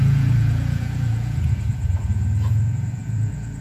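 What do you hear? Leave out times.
Black cat purring right against the microphone.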